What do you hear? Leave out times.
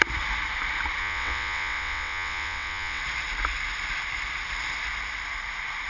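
Wind rushing over a pole-held action camera's microphone and longboard wheels rolling on asphalt at downhill speed: a steady rushing roar with low buffeting.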